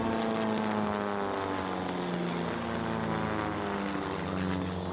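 Propeller aircraft engine droning as the plane passes, its pitch sliding downward over the first couple of seconds.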